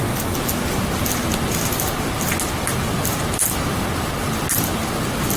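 Green-cheeked conure's beak cracking at a hard plastic bell ball: about six short, sharp clicks at irregular intervals.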